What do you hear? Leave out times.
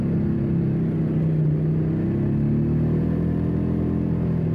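Off-road vehicle engine running on a dirt trail, its note rising and falling again and again as the throttle is eased on and off.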